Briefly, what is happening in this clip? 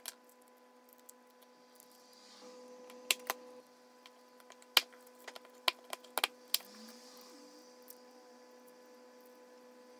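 Irregular sharp taps and clicks of a kitchen knife against a plastic cutting board as raw sausage meat is cut into chunks, with a steady hum underneath.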